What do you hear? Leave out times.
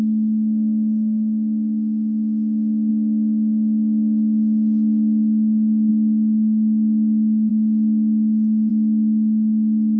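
Frosted quartz crystal singing bowls ringing in two steady, pure low notes, the higher one wavering in slow pulses.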